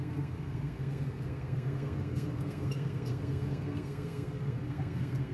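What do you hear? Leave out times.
A passenger ferry's onboard machinery running with a steady low drone, heard inside the passenger deck.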